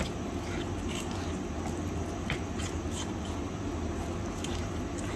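Spatula stirring a thick flour batter in a small steel bowl: faint scrapes and squishes, with a few light clicks of the spatula against the bowl, the sharpest about halfway through.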